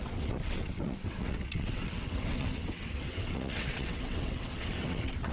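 Wind buffeting the microphone of an action camera on a mountain bike descending a dirt singletrack at about 20–27 km/h, over the steady rumble of the tyres on the trail. Two sharp clicks from the bike, one about one and a half seconds in and one near the end.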